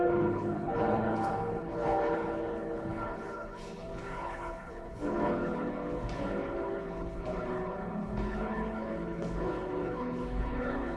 Sophienstraße, Berlin, Germany - wooden staircase
walk down and out and up and down on the wooden staircase to the choir, accompanied with church bells and choir exercises
25 May 2013, 12:00